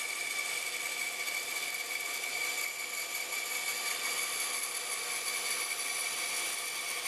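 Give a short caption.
Band saw running and resawing a wooden board lengthwise, the blade cutting through the wood with a steady high whine.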